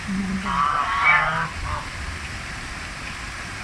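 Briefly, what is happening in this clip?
Domestic geese honking.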